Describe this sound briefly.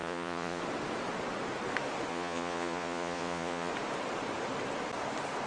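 Steady rushing of flowing water, an even hiss with no rhythm.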